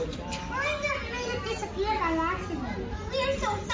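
High-pitched voices talking in short phrases that swoop up and down in pitch, like children's or character voices.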